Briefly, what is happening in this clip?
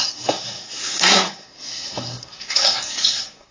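A small child laughing in short bursts, with wet squelching of slime being stretched and squeezed by hand.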